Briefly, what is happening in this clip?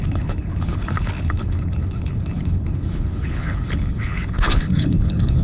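Handling noise against a body-mounted camera while an angler plays a hooked fish on a spinning rod: rustling.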